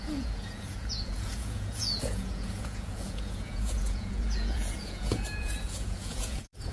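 A few short, high, falling bird chirps over a steady low rumble. The sound cuts out for a moment about six and a half seconds in.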